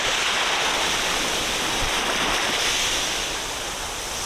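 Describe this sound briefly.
Small sea waves breaking and washing up onto a sandy beach.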